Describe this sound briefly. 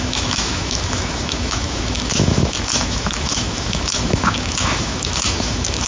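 Japanese Chin licking another dog's face and ear.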